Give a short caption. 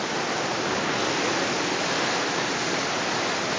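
Steady rush of fast-flowing river water past a moving raft: an even, unbroken hiss.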